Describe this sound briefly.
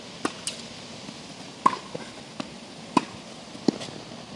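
Tennis rally: a string of sharp knocks as the ball is struck by rackets and bounces on the court, about seven in all.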